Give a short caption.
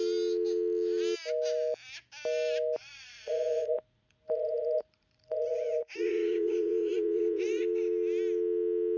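A North American telephone dial tone hums steadily.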